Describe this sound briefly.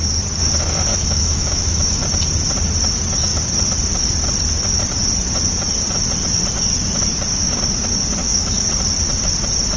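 Insects calling in the evening.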